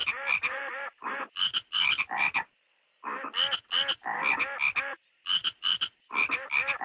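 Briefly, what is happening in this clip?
Frogs croaking in loud bursts of rapid, pulsed croaks, repeated again and again with abrupt short silences between them.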